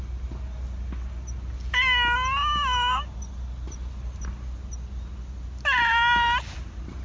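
Black long-haired Persian cat meowing twice, a long wavering meow about one and a half seconds in and a shorter one near the end, calling for attention.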